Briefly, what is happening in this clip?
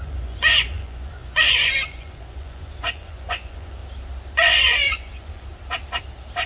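Eastern gray squirrel giving its loud repeated alarm call.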